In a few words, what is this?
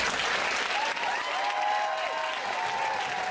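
applause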